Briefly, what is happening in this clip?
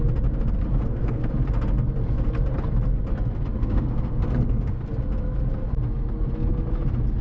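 Interior sound of a 1992 Daihatsu Hijet mini-truck's 660cc three-cylinder carburetted engine pulling the truck along a gravel track, a steady low hum with crackling and clicking from gravel under the tyres and cab rattles.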